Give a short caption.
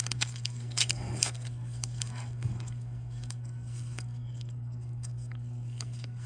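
Crimp-sealed plastic blind-bag packet being torn open and crinkled by hand.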